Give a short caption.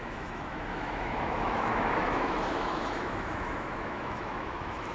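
A car driving past close by.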